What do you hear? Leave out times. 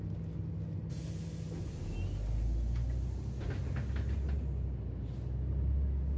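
Cabin sound of a NefAZ 5299 city bus pulling away from a stop.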